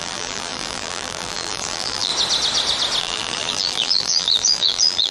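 White cockatoo chirping: a quick high trill, then a run of short high chirps about four a second, over a steady hiss.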